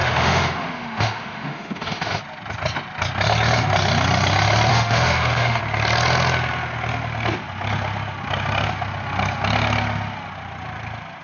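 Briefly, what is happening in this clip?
Ford 6640 tractor's diesel engine working under load as its front blade pushes soil. The engine note drops back and picks up again several times.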